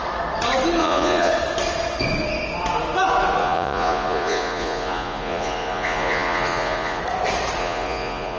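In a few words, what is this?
badminton racket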